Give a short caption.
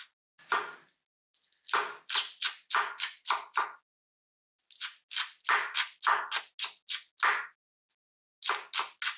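Kitchen knife cutting a Japanese long onion (negi) on a wooden cutting board: groups of separate cuts.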